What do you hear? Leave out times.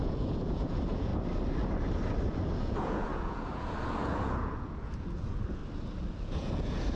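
Steady low wind rumble on a GoPro microphone whose furniture-pad wind covers are badly fitted, from riding a road bike at about 20 km/h, mixed with car and truck traffic passing close by.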